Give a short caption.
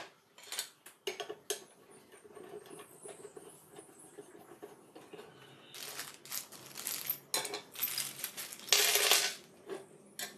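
Parts of an angle grinder stand being handled on a wooden table: irregular clicks, knocks and clatter of the metal rails, plastic frame and base, with small steel bolts and fittings clinking together.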